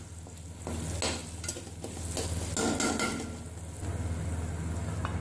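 A metal spatula stirring fried taro slices in a metal karahi, scraping and knocking irregularly against the pan, with the oil sizzling underneath.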